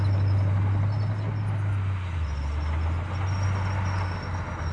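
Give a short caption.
Diesel engine of a Komatsu D51 crawler bulldozer working as it pushes dirt.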